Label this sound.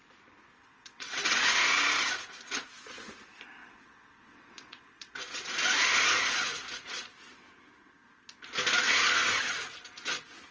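quilting machine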